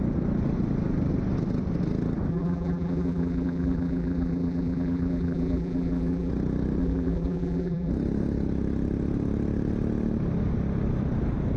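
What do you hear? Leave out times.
Racing kart engine at high revs.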